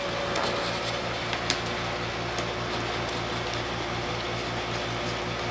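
Steady low machine hum of room noise, with a single faint click about one and a half seconds in.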